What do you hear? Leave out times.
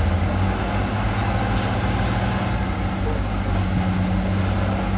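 Heavy earthmoving machine's diesel engine running steadily at a constant pitch, with a few faint clicks.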